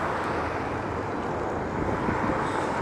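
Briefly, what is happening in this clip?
Steady city traffic noise.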